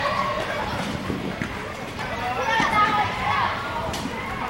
蕃薯村, Shueilin Township - Hamlet
Traditional New Year, The plaza in front of the temple, Very many children are playing games, Firecrackers, Motorcycle Sound, Zoom H6 M/S
Shuilin Township, 雲151鄉道, January 2014